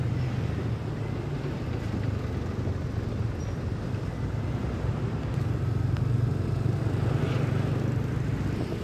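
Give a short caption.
Motorcycle engine running while riding through heavy traffic, its low note rising and falling with the throttle, mixed with road and traffic noise from trucks being passed close by.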